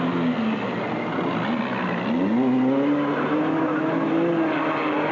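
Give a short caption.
Several banger racing cars' engines running and revving together, their pitches rising and falling.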